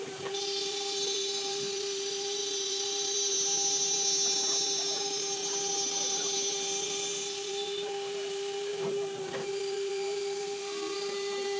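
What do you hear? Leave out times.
CNC glass drilling machine's spindle running with a steady whine as it drills a glass panel under a spray of water coolant. A high grinding squeal from the bit comes and goes, over a steady hiss.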